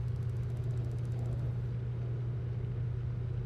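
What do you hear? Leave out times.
Training ship's engine running steadily alongside the quay, a low even drone.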